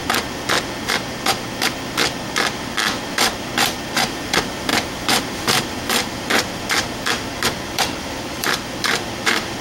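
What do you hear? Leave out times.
Commodore 1520 printer/plotter plotting a spirograph.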